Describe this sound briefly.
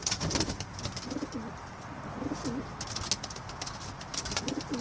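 Homing pigeons cooing.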